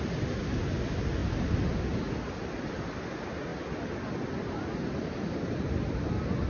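Wind buffeting the microphone in an uneven low rumble over the steady wash of ocean surf.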